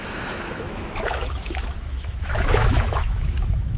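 Footsteps wading through a shallow rocky tide pool, the water sloshing and splashing in a few swells, over a steady low rumble.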